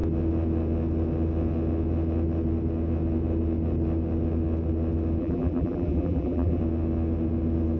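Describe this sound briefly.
Cabin-interior roar of a Boeing 737-900ER's CFM56-7B turbofan engines at climb power. It is a loud, unchanging drone with a deep hum and a couple of steady tones above it.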